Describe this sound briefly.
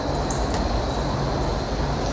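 Steady low background rumble, with no distinct event standing out.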